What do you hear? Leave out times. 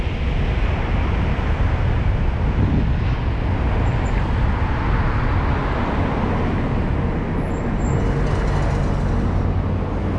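Steady road and traffic noise from a car driving on city streets.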